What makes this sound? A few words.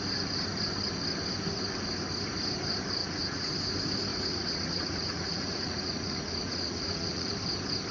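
insects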